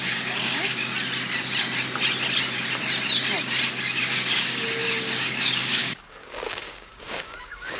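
Natural forest ambience: a steady high hiss with many short bird chirps and a few quick chirping glides. About six seconds in it cuts abruptly to quieter open-air ambience with a few faint knocks.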